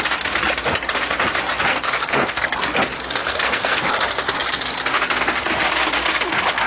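Wet concrete pumped through a concrete pump hose and pouring into a shuttered foundation trench: a continuous gritty, crackling hiss.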